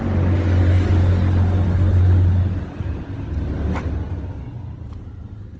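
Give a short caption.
A car driving through a concrete tunnel.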